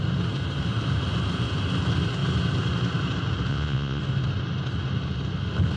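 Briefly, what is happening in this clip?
1971 Alfa Romeo 1750 GTV on the move, heard from a camera mounted on the outside of the body: a steady low rumble of wind on the microphone and road noise, with the car's running underneath.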